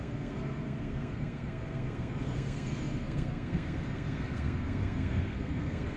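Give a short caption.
MTR Island Line M-Train pulling out of a station, heard from inside the car: a steady running rumble that grows heavier as the train gets under way.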